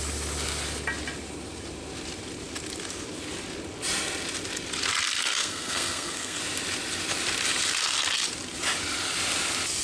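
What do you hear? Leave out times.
Handfuls of fresh radish greens rustling and crunching as they are pushed down into a pot of boiling water.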